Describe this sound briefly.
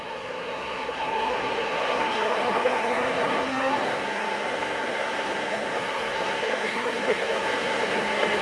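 Pesa Elf 2 (48WEc) electric multiple unit passing close by at speed.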